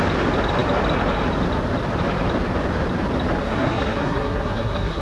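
Steady, even rumble of a passenger ferry's engines running underway.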